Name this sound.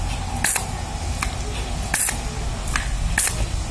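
hose nozzle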